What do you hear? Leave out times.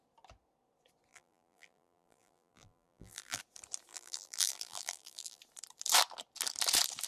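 Thin plastic crinkling and rustling as a trading card is handled and slipped into a plastic sleeve.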